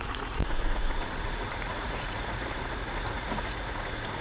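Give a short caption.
Saucepan of soba noodles and greens boiling hard, its water nearly boiled down to a thick sauce: a steady bubbling hiss.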